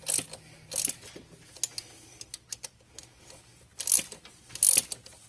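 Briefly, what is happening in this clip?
Scattered metal clicks and clinks of hand tools, a wrench on a T50 Torx bit and a 24 mm pass-through socket, working an alternator pulley's centre nut loose.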